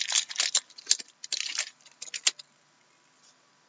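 A stack of trading cards being handled, the cards slid and flicked against one another in a quick run of crisp clicks and rustles. The run stops a little past halfway.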